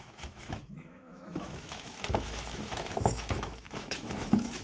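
Two cats scuffling in and around a nylon play tunnel: rustling fabric and scattered knocks, with short cat cries, and the sound cuts off suddenly near the end.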